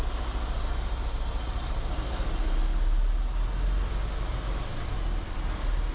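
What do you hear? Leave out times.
Diesel tractor-trailer engine running at low revs while the rig backs up.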